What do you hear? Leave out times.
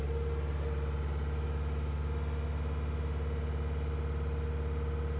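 GEHL 4840 skid steer's diesel engine running steadily, being run after fuel and hydraulic filter changes to purge air from the system. The loader arms are cycled up and down, and the engine note shifts briefly several times as the hydraulics are worked.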